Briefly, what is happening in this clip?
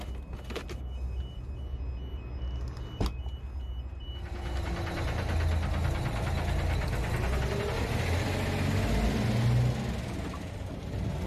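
Road train's diesel engine idling with a steady low rumble.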